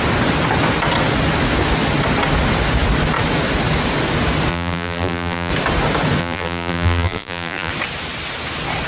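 Scattered light clicks and taps from the insulated copper line set and its coil being handled, over a faint steady outdoor hiss. A quick cluster of clicks comes about seven seconds in, and then the background hiss drops off suddenly.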